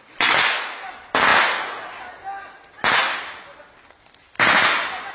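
Four single gunshots, irregularly spaced over about four seconds, each followed by an echo that dies away over roughly a second.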